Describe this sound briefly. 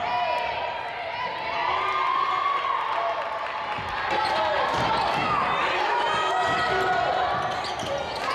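Live game sound from a basketball court: a basketball bouncing on the hardwood floor, with voices echoing in the gym.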